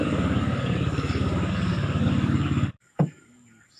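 Small boat engine running steadily, then cutting off abruptly about three seconds in, followed by a single loud knock.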